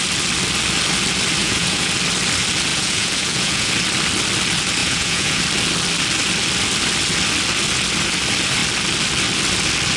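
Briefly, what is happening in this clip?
Hurricane ultralight aircraft's engine and propeller running steadily in flight, heard from the open cockpit with a dense rush of wind over the engine note.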